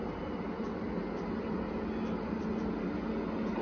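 Steady locomotive cab noise: a low rumble under a constant hum, with faint ticks about every half second.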